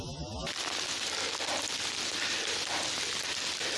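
Muffled voices for a moment, then a sudden change to a steady outdoor hiss with scattered light clicks and crackles.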